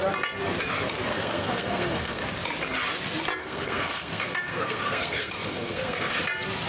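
Egg rice frying on a large flat griddle with a steady sizzle, as two metal spatulas scrape through it and toss it. About four sharp clanks of spatula on pan stand out.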